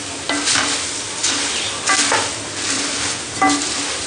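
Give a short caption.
Slotted wooden spatula stirring and tossing puffed rice in a hot stainless steel pan as it fries with spices and nuts: irregular scraping and rustling of the dry grains against the metal, over a sizzle.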